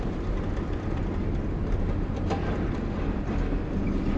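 Steady rumble of a long-reach demolition excavator's engine and hydraulics as its jaws work at concrete, with one sharp knock about two and a half seconds in.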